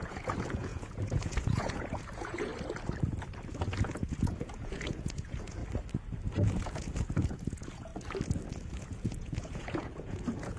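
Water slapping and splashing against a small boat's hull on choppy sea, with irregular knocks and wind buffeting the microphone.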